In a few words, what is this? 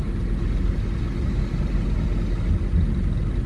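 car engine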